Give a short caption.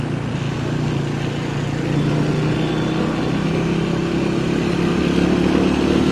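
Motorcycle engine running in city traffic.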